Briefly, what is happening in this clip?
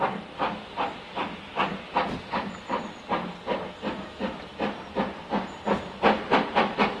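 Steam locomotive exhaust working hard under way: rapid, even chuffs over a steady hiss of steam.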